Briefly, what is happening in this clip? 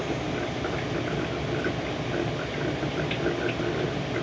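Aquarium water running steadily with a constant bubbling, gurgling trickle, as from the tank's filter circulating the water.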